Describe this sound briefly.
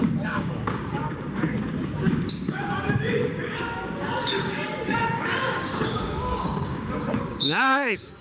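Basketball bouncing on a hardwood gym floor during game play, with many short knocks, mixed with players' and onlookers' voices, all echoing in a large gym.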